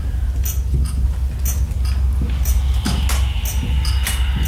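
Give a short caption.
Underwater hydrophone recording.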